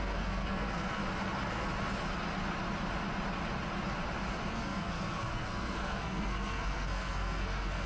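Steady rushing noise of a vehicle on the move, with a low rumble that thins out between about a half and five and a half seconds in.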